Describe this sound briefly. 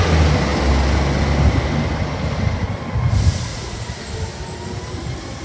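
A heavy vehicle moving off.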